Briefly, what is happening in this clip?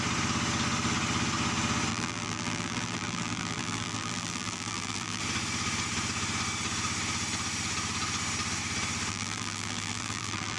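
Large sawmill band saw running steadily as albasia timber is fed through it, a constant mechanical hum with a high hiss above it.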